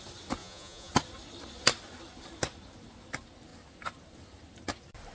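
Short sharp knocks or clicks repeating at an even pace, a little more than one a second, over a quiet background.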